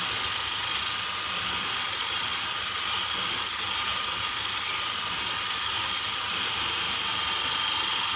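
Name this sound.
hand mixer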